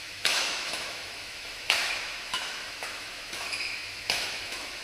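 Badminton rackets striking the shuttlecock in a fast rally: about five sharp cracks at uneven intervals, the first two the loudest, each ringing on briefly in the hall's echo.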